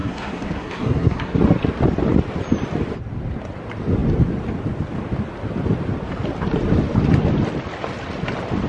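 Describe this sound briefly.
Wind buffeting the microphone over the wash of sea water in a harbour.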